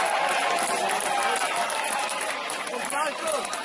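Football crowd and players cheering and shouting just after a goal, the noise loudest at first and dying away over a few seconds.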